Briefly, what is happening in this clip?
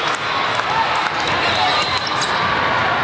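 Indoor volleyball being played: girls' voices shouting calls on court and sharp slaps of the ball being hit, over the continuous hum of voices in a busy tournament hall.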